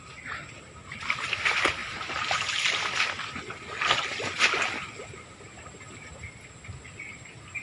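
Footsteps and body brushing through wet, swampy undergrowth: a few irregular bursts of splashing and rustling, the loudest about one to five seconds in, over a faint steady high hum.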